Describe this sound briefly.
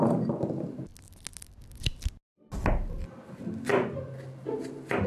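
Knife cutting through hawthorn berries and a strawberry on a cutting board.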